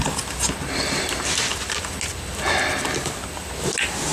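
Light handling noises from a plastic printer ink cartridge and its ink pouch: soft rustles and scattered small clicks, with a sharper click near the end.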